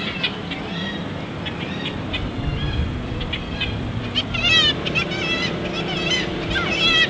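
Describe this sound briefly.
Kittiwake colony calling.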